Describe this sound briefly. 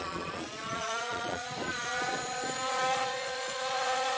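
Husqvarna 128R two-stroke petrol brushcutter running at high revs.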